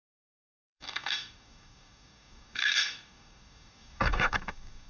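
Three short bursts of clicking and knocking close to the camera, about a second, three seconds and four seconds in; the last is the loudest, a sharp knock with a dull thud that fades quickly.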